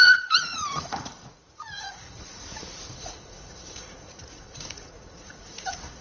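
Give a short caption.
American Bully puppies whining and yelping in high, squeaky calls.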